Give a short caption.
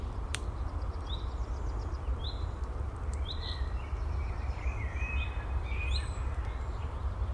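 Outdoor woodland ambience: several small birds chirping and trilling at intervals over a steady low rumble.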